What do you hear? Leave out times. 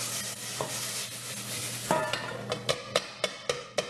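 Diced vegetables sizzling in oil in a stainless steel saucepan on an induction hob, sweating off their moisture.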